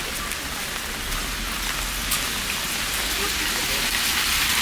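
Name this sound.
rain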